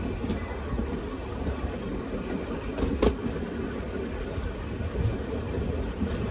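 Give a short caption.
Passenger coach wheels running along the track, a steady rumble with a few sharp clacks over rail joints, heard from the open verandah of a moving train.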